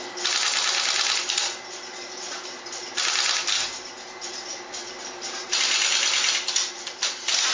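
Stromberg-Carlson XY switch working as a line finder, stepping in four short bursts of rapid clattering clicks as it hunts for the calling line and cuts into the bank.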